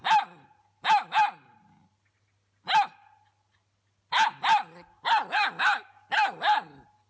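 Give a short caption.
A dog barking: about a dozen short, high, sharp barks, many in quick pairs, with brief pauses between the groups.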